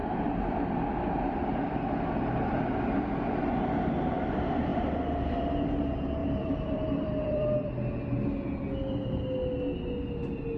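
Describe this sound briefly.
Škoda Varsovia metro train heard from inside the car while running, a steady rumble of wheels and body with an electric traction-motor whine falling steadily in pitch as the train slows.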